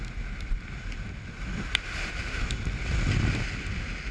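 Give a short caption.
Gale-force wind, 30 to 40 knots, buffeting the microphone at a sailboat's bow as a steady rumble, with sea noise and a few sharp clicks and knocks scattered through, swelling louder in gusts.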